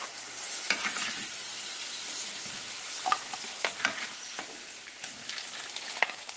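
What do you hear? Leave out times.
Fried potato chunks sizzling in hot oil in a nonstick frying pan while a spatula scrapes and scoops them out, with frequent clicks and taps against the pan and plate.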